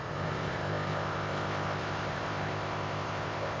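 A steady mechanical hum: a constant low drone with a fine, rapid pulsing under it and an even hiss over the top, unchanging throughout.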